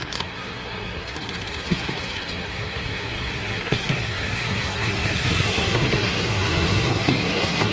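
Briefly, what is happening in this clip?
KiHa 20 diesel railcar with its DMH17 engine approaching and passing close by, engine and wheel rumble growing steadily louder. A few sharp clacks from the wheels crossing rail joints come as it draws near.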